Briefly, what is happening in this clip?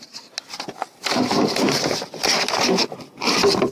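Paper sheets of hand-drawn plans rustling and crinkling as pages on a clipboard are flipped and handled, with light clicks and knocks.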